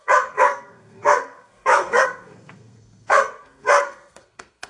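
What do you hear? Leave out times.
Dog barking loudly over and over in quick runs of two to four barks, with short pauses between the runs.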